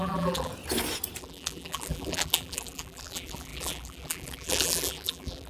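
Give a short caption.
Close-up eating sounds: hands squishing and scooping rice soaked in water on steel plates, with wet smacking and chewing.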